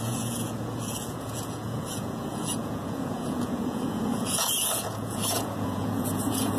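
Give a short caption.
Axial SCX24 Deadbolt micro crawler's small 88T electric motor and worm-gear drivetrain whining as it crawls over rocks, the pitch shifting as the throttle changes. Scattered clicks and scrapes of the tyres and chassis on stone come through.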